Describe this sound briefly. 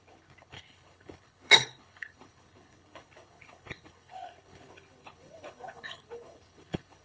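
Slurping noodles and spicy seafood broth off a metal spoon.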